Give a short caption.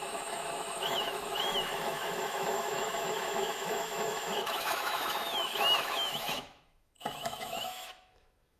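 Power drill boring out the hole in a thick steel bracket tab held in a bench vise, enlarging it a little at a time so a bolt can reach the rivet nut without binding. It runs in bursts.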